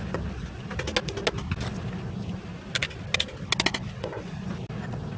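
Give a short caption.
Light clicks and taps of small wooden pieces and a plastic glue bottle being handled on a workbench, coming in small clusters. Under them runs a steady low rumble.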